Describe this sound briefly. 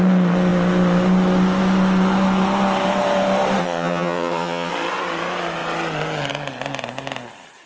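Diesel pickup trucks pulling a weight-transfer sled at full throttle. The first, a Duramax-powered Chevrolet Silverado, runs hard.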